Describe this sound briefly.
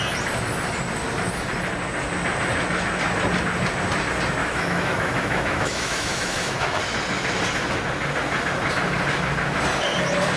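Steady machine noise from an automatic sack-stacking palletizer at work.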